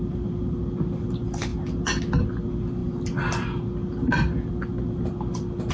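Close-up eating sounds: chewing with scattered wet mouth clicks and smacks, the sharpest about four seconds in, over a faint steady hum.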